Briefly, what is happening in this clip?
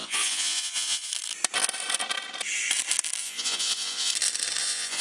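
Wire-feed welder arc crackling steadily as beads are run on steel, broken by a few short pauses between welds.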